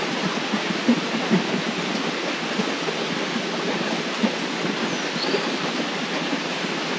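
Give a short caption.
Water of a river flowing steadily: an even rushing with small irregular splashes.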